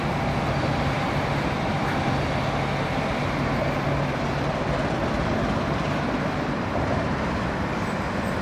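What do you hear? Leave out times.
Czech class 749 diesel locomotive approaching and passing close by.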